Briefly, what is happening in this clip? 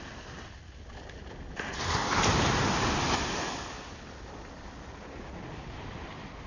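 Sea surf breaking on a sandy beach.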